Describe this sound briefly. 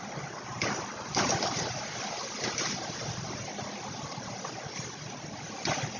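Dry bamboo leaf litter crackling and rustling under a cat's paws as it pounces and scrambles at a flashlight: about half a dozen short sharp crackles.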